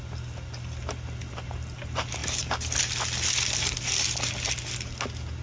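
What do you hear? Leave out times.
Paper wrapper around a burrito crinkling and rustling in irregular bursts as it is handled and peeled back between bites.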